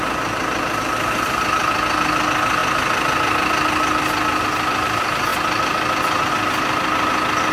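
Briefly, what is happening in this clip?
Steady hum of machinery running in the background, with a faint held whine and a few light thumps and clanks.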